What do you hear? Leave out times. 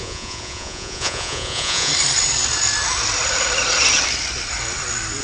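Radio-controlled scale crawler trucks driving along a muddy trail, their electric motors and gears whining faintly.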